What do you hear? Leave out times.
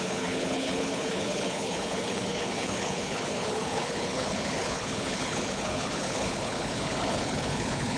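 Airbus A321neo's CFM LEAP-1A turbofan engines spooling up to takeoff thrust for the takeoff roll.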